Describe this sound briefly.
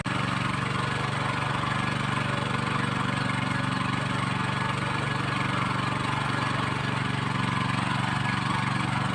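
New Ousen 6.5 hp single-cylinder four-stroke gasoline engine running steadily at a constant speed on its break-in run.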